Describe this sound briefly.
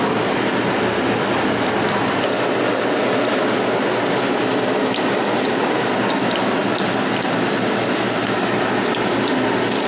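An egg frying in hot oil in a small pan: a steady sizzle full of crackles.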